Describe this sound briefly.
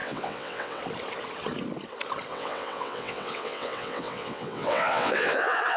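Swimming-pool water trickling and lapping in a steady watery hiss.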